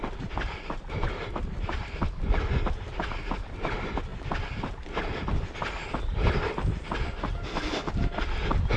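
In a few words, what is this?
footsteps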